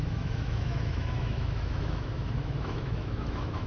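Street traffic of small motorcycles and scooters riding past close by, a steady low rumble of engines and tyres.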